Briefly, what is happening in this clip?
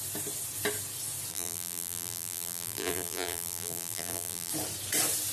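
Oil sizzling steadily under brinjal and plantain pieces frying in a metal kadai, with a long metal spatula clinking and scraping against the pan in irregular strokes as they are stirred together with freshly added spice powder.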